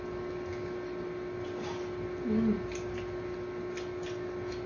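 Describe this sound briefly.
Steady mechanical hum of a running appliance or fan.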